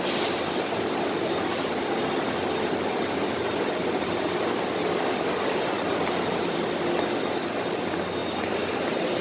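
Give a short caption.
Steady drone of a Saemaul-ho diesel-hauled passenger train at a station platform.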